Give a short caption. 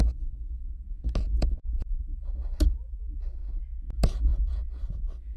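Handling noise on the handheld camera's microphone: a constant low rumble with irregular scrapes and knocks as the device is gripped and moved about.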